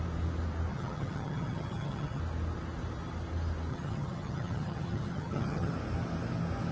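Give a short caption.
Steady low machine hum with a noisy background, no voices.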